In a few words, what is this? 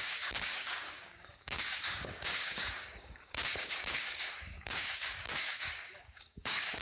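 pistol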